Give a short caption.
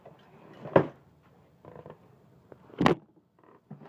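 Cardboard shipping box being cut open with a box cutter and handled: irregular scraping and rustling broken by several sharp knocks.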